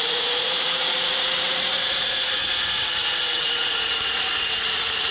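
Corded angle grinder cutting through a stone threshold: a steady high motor whine under a harsh cutting hiss.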